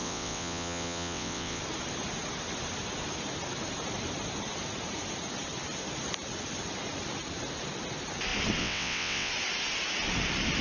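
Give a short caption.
Steady rush of a flood-swollen river torrent, an even hiss of fast-moving water.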